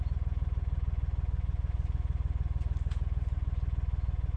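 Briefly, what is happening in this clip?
Narrowboat's diesel engine idling steadily, a low, even running note, while the boat is being moored.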